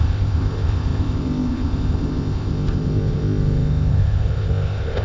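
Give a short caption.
2011 BMW R1200GS's boxer twin engine running under way, its pitch rising and falling several times with the throttle. Wind and road noise rush over the windshield-mounted camera.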